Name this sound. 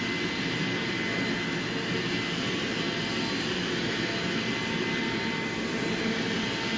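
vacuum cleaner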